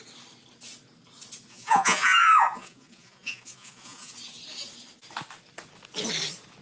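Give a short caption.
A boy's short vocal sounds in scattered bursts.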